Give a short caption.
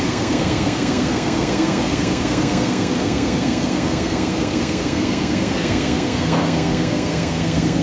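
Palm oil mill machinery running: a loud, steady drone with a constant low hum, with a few faint brief higher hisses.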